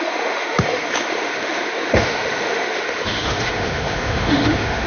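Stream water running steadily, with two sharp knocks, one about a second in and one just after two seconds; a low rumble comes in after about three seconds.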